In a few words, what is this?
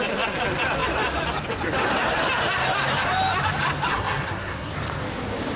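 audience laughter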